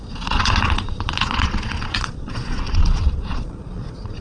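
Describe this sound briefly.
Crisp crackling and clicking from crunchy chocolate-coated snacks.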